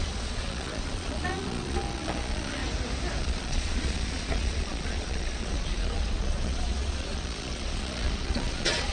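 Chicken pieces sizzling steadily on a flat-top griddle, with metal spatulas scraping and clacking against the plate as the meat is turned. A sharper scrape or clack stands out about eight and a half seconds in.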